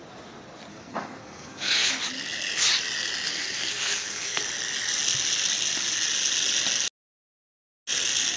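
Solar-powered toy train's small electric motor and plastic gears whirring and rattling as it runs, starting about one and a half seconds in. The sound breaks off for about a second near the end and then starts again.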